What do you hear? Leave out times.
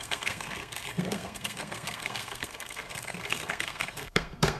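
Pencils writing on exam paper on wooden desks: a quick, irregular run of small scratches and ticks.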